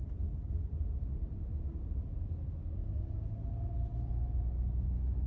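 Steady low engine and road rumble of a 2010 Daihatsu Xenia Xi automatic driving slowly, heard from inside the cabin, with a faint whine midway.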